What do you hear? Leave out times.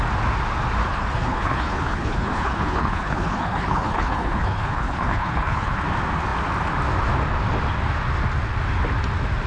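Steady wind rumble on the microphone over a constant hiss of road traffic.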